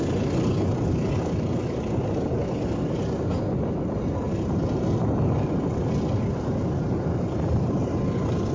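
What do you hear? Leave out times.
Passenger train running at speed, heard through an open carriage window: a steady, loud rumble of the wheels on the rails.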